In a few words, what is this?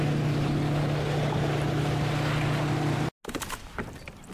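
boat motor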